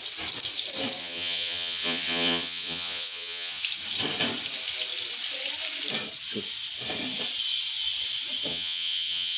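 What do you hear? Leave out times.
French-fry potato strips frying in hot oil in a nonstick pan.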